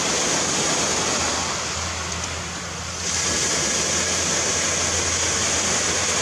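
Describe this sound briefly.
Ocean surf washing on the beach.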